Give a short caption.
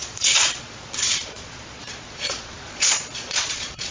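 A knife and hands working raw onions.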